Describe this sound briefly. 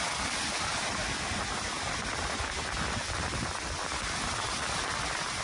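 Sea surf breaking and washing up a sandy beach: a continuous rushing wash that swells and eases as each wave comes in.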